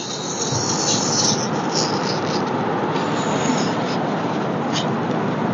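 Foam-cutter blade slicing through a thermocol (polystyrene foam) sheet: a continuous scratchy rasp, with sharper squeaky strokes coming and going.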